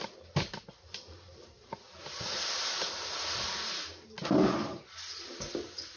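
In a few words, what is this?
draining water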